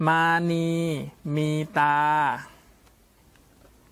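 A man reading Thai aloud slowly, word by word, in long drawn-out syllables: "Mani mi ta".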